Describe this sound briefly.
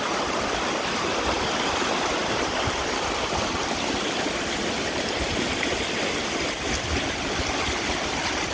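Shallow river running over rocks and stones, a steady rushing water sound.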